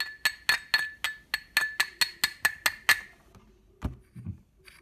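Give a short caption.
Homemade electric herb grinder.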